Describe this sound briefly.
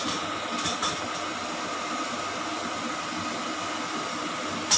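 Steady hiss of a gas burner heating oil, seeds and dried red chillies in a wok.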